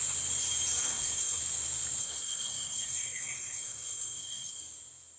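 Steady high-pitched chorus of trilling insects, fading out near the end.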